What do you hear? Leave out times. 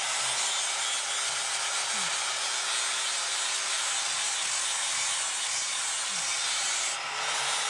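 Angle grinder with a wire wheel scrubbing rust off a steel rear axle housing: a loud, steady scouring hiss over the motor's whine, stripping the housing back to find rotted spots around an oil leak.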